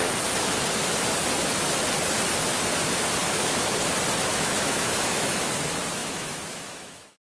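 Fast, churning river water rushing through a concrete channel, a steady rushing that fades out near the end.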